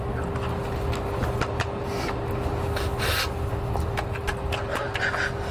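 Cockpit ambience of a parked Airbus A380: a steady low rumble and a steady hum from the aircraft's systems, with clothing rustles and small clicks as people move and embrace in the seats. A short hiss comes about three seconds in.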